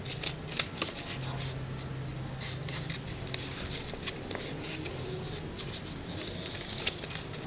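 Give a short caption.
Sheet of paper being folded and creased by hand: irregular rustling with many sharp crackles and crinkles.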